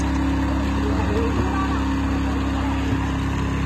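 Engine of a two-wheel walking tractor (power tiller) running steadily in a muddy rice paddy.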